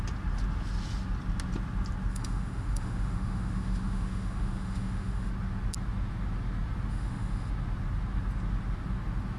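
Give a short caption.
Honda CR-V's 2.0-litre engine, running on LPG, cruising steadily at about 2000 rpm, heard from inside the cabin as a low even hum with tyre and road noise.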